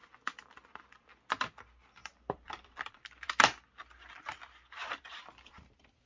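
Pre-cut cardstock being pushed and torn out of its template sheet: irregular paper tearing and crackling as the tabs give way, the loudest tear about halfway through.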